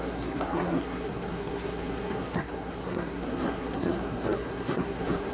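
Scissors cutting across a black trouser leg: a sharp snip a little before halfway, then steady snips of the blades closing through the fabric, about two to three a second.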